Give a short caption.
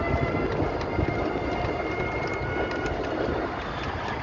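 Steady rumble and running noise of a moving vehicle heard from on board, with a faint high whine running through it.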